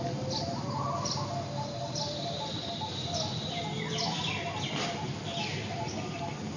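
Small birds chirping in the background: short, high, falling chirps repeating every second or so, with a busier cluster of calls a little past the middle, over a lower short note repeating a few times a second and a steady low hum.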